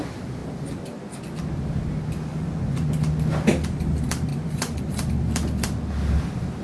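Grooming shears snipping a Scottish terrier's coat: a run of short, sharp snips, most of them in the second half, over a low steady hum.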